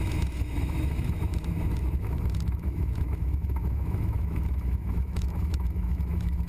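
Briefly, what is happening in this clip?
Dodge Viper's V10 engine heard from a camera mounted on its hood.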